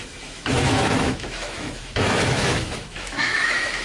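Carpet being dragged out from under the wall edge by hand: two rough scraping pulls of under a second each, then a fainter one near the end.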